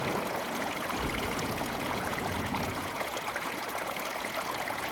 磯崎村, Fengbin Township - Waves and tourists
Waves and tourists, Sound streams, Very Hot weather
Zoom H2n MS+XY
Hualien County, Fengbin Township, 花東海岸公路, August 2014